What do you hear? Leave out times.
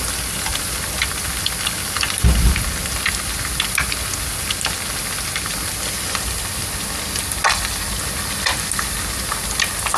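Eggs frying in butter in a copper pan over a low wood fire.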